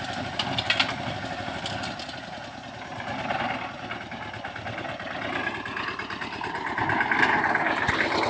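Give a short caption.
Mahindra 215 mini tractor's single-cylinder diesel engine running steadily under load while driving a rotavator through dry soil.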